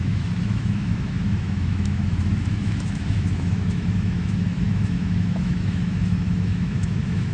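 Steady low engine drone running at an even speed, with a few faint ticks over it.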